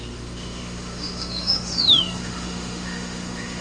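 A small bird chirping and whistling, in two short runs of high notes with a falling whistle about two seconds in, over a steady low hum.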